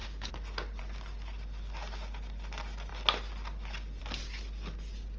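Paper sheets rustling and crinkling as they are handled, with a few light clicks, the sharpest just over two and a half seconds in.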